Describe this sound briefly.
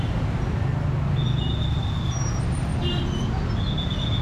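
Steady street traffic: motorcycle and car engines running along a flooded road, with a few short high-pitched tones over the top.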